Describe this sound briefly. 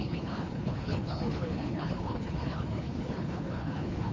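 Steady cabin rumble of an Airbus A319-100 airliner on final approach, heard from inside at a rear window seat: engine and airflow noise. Passengers chatter loudly over it throughout.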